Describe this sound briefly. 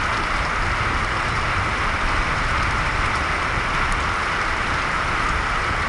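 Steady rain falling in a storm, a continuous hiss.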